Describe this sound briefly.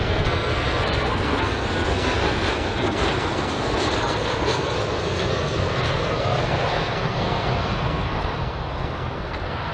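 Twin-engine jet airliner's engines on landing approach.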